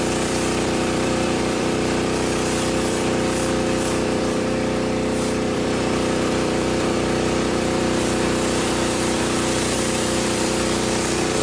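Pressure washer running steadily at a constant pitch, its motor humming under the hiss of the water jet, until the sound cuts off abruptly near the end.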